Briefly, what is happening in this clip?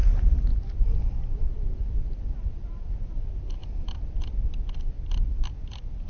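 Wind buffeting the microphone as a low, rumbling noise that rises and falls.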